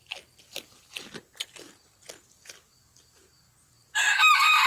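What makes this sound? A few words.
goat chewing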